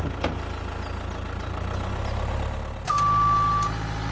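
Tractor engine idling with a steady low rumble, with two light clicks near the start. About three seconds in a reversing beeper starts, one long high beep and then a second.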